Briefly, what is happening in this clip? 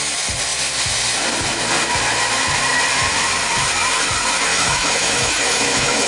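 Drill press boring through a metal nut: the motor whines steadily over the grinding of the bit cutting metal, its pitch shifting a little as the load changes.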